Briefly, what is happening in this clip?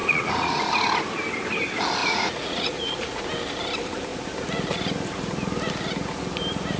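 Birds calling.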